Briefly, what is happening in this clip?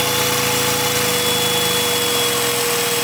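Vacuum cleaner running with a steady whine, drawing air through a LEGO inline-two overhead-valve vacuum engine that runs without a flywheel. The engine's plastic parts keep up an irregular clicking and clattering, running clunky but steady.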